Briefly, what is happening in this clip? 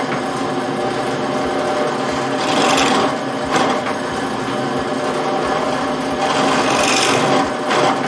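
Drill press motor running steadily while its bit is plunged into a wooden 4x4 block to cut shallow cupped holes.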